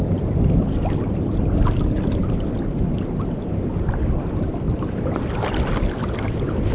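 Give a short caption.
Wind buffeting the microphone outdoors: a steady low rumble that rises and falls, with a few faint ticks over it.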